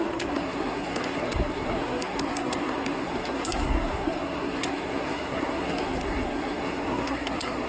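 Light clicks and taps of a small brass cylinder and aluminium block being handled and pulled apart by hand, with a couple of soft thumps, over a steady low hum.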